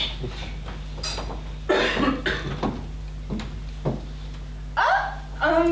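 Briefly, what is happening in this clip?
Short bursts of voice from actors on a stage.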